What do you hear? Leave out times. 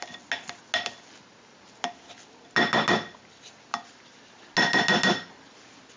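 A spoon mixing mashed potato in a glass bowl, with light scattered clicks against the glass.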